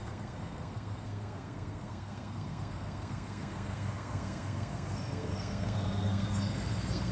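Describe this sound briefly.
Street traffic.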